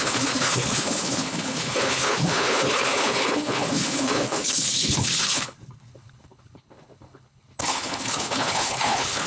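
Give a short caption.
Water running from a pull-down kitchen faucet sprayer and splashing over a plant cutting's roots into the sink.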